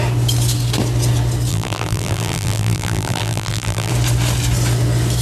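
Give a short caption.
Hands crushing reformed gym chalk blocks and squeezing loose chalk powder: soft crumbling and crunching with many sharp little cracks scattered throughout, over a steady low hum.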